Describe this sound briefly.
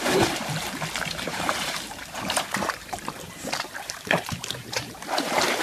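Pool water splashing and lapping in small, irregular strokes as a dog paddles through it alongside a swimmer.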